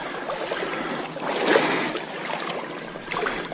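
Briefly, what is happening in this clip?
Stream water trickling and sloshing at the bank, swelling softly a few times, with a few faint clicks.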